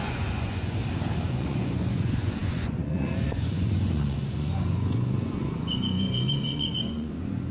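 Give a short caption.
Busy eatery ambience: many people talking at once in an indistinct murmur.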